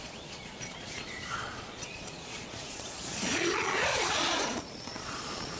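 A tent's door zipper pulled open in one long zip lasting about a second and a half, a little over two and a half seconds in.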